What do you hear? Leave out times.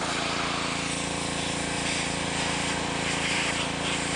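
Pressure washer running, its jet spraying onto a bare metal part and the concrete around it: a steady motor-pump hum under a loud even hiss.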